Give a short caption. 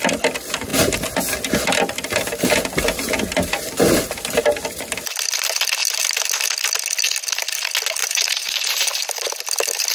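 A snow shovel scraping and crunching through heavy, wet snow in a dense run of short strokes.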